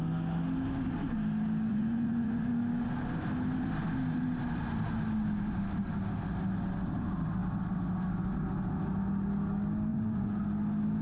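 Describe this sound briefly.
Hornet-class race car's engine running hard at racing speed, its note climbing on the throttle and dropping sharply each time the driver lifts for a turn.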